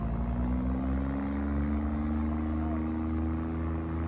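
Swaraj 855 and John Deere 5050D tractors' diesel engines running at full throttle under heavy load in a tug-of-war. The engine note rises a little over the first two seconds, then holds steady.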